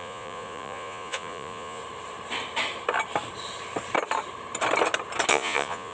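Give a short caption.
Metal hand tools clinking and rattling in quick clusters as a mechanic works under a car on a lift, over a steady hum.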